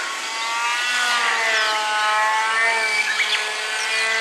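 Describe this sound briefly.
Electric motor and propeller of a radio-controlled model airplane flying overhead, a steady drone with overtones whose pitch slides slowly up and down as it flies. The drone is noisy ('やかましい'), which the owner puts down to a bent shaft on the stock motor.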